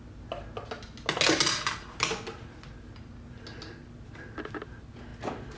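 Small metal parts of a Singer 348 sewing machine's needle-bar mechanism clicking and scraping as a reverse-thread screw is turned out by hand. There is a louder short scrape about one and a half seconds in, another brief one just after, and a few light clicks near the end.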